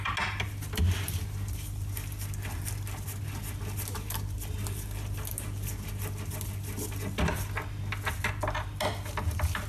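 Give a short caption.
Screwdriver working screws out of a monitor speaker cabinet: irregular small clicks, scrapes and light metal ticks, with a few sharper clicks, over a steady low hum.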